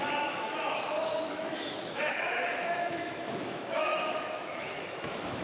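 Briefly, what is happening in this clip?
Basketballs bouncing on a wooden gym court, with background voices talking, in a large echoing hall.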